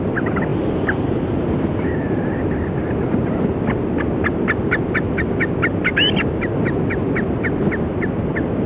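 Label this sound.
animal calls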